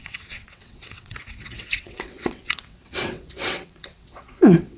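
Soft lip smacks and small wet mouth clicks as freshly applied tinted lip balm is pressed and worked between the lips, with a short voiced hum falling in pitch near the end.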